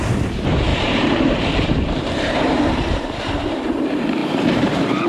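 Wind rushing over a helmet-mounted action camera's microphone while snowboards slide over packed snow: a steady rushing noise. Near the end comes a short vocal whoop that rises and then falls in pitch.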